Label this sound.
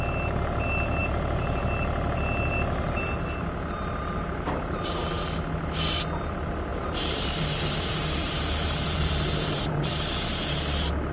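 back-up alarm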